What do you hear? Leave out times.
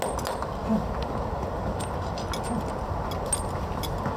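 Farrier's hammer tapping horseshoe nails into a horse's hoof.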